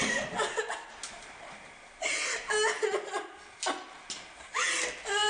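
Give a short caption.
Children giggling in three bursts, with quieter gaps between.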